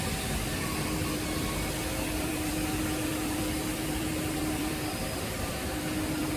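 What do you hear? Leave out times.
Holztek Tectra 328 CNC panel saw running, giving a steady noise with a constant hum.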